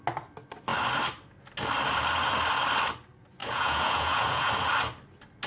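Electric blender grinding tomatoes, onions, ginger, garlic and green chilli with a little water into a masala paste, run in pulses. A few clicks, then the motor runs in four bursts of about a second each with short pauses between.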